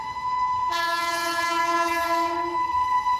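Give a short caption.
Indian Railways electric locomotive sounding its air horn.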